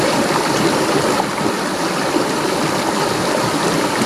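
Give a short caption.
Shallow rocky river running over stones and small rapids: a steady, even rushing of water.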